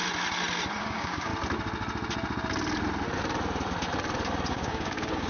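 Small 6 hp Lifan single-cylinder engine on a homemade tracked armchair ATV running with a fast, even beat as the machine drives off. It briefly gets louder about two and a half seconds in as the throttle is opened.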